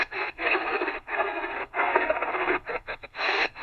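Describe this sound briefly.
Tecsun PL-398BT portable receiver playing AM medium-wave static: a thin hiss with no bass, cut by many brief silent gaps as the radio is stepped from frequency to frequency.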